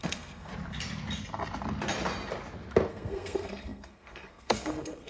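Plastic toys knocking and clattering against each other and the sides of a clear plastic storage box as they are handled, with a few sharp clacks, the loudest about two and a half seconds in and another about four and a half seconds in.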